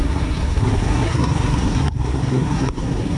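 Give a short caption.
ATV engine running under way on a dirt trail.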